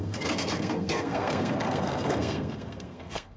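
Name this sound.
dumpster lid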